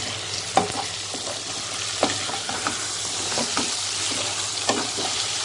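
Onions and sliced tomatoes sizzling in hot oil and ghee in a pan while being stirred and sautéed, the spatula scraping against the pan about once a second over a steady sizzle.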